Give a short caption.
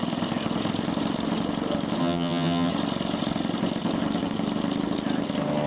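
Model-airplane YS four-stroke glow engine running on the ground.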